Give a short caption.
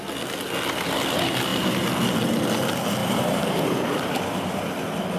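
O-scale model tram running past on its track: the electric motor's whine and wheels rolling on the rails swell to a peak mid-way and fade as it moves away.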